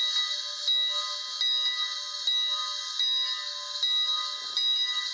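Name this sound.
locomotive bell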